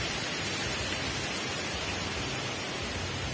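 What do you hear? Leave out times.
Steady rushing of a flowing river.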